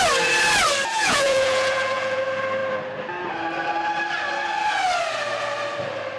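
Ferrari Formula 1 car engine shifting down through several gears, its high note dropping in quick steps, then holding a steady high pitch. A second, lower engine note joins about three seconds in, and the main note falls once more near the end.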